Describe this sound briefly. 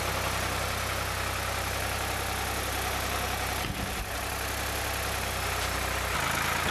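Ford farm tractor engine running at low to moderate speed, its pitch stepping up and down several times as the tractor works its front loader and moves logs.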